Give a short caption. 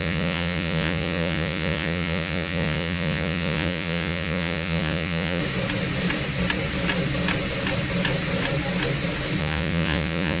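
Desktop 3D printer running: a steady hum from its fans and motors.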